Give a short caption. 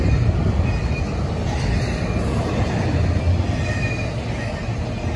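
Double-stack intermodal container cars of a freight train rolling past at about 50 mph.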